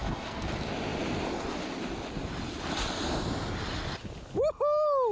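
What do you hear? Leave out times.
Wind buffeting the microphone over breaking surf.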